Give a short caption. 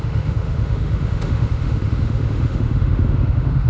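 Honda CB500X's parallel-twin engine running as the bike is ridden over a rough dirt trail. Scattered knocks and rattles come from the bumpy, rocky surface.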